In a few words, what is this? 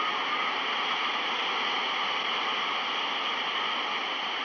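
noise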